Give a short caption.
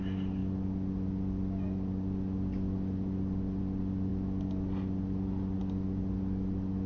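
Steady low electrical hum with scattered faint computer mouse clicks as buttons and tabs are clicked in a program.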